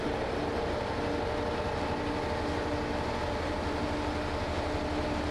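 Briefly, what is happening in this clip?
Cabin sound of an Ikarus 280.03 bus under way: its diesel engine drones steadily along with road and body noise.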